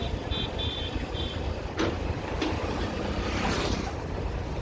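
Motor vehicle and road noise from travelling along a town street: a steady low rumble, with a few short high chirps in the first second and a half and a brief swell of passing-traffic noise near the end.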